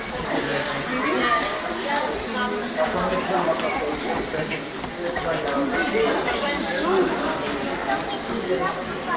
It was way too crowded. And it was too hot for the animals to do anything at all. So I thought it was a good idea to record the visitors around me while walking through the zoo.
Het was te druk. En het was te heet voor de dieren om ook maar iets te doen. Het leek me een goed om dan maar de bezoekers op te nemen terwijl ik door het park liep.
Binaural recording
Rotterdam, Netherlands, 22 July 2016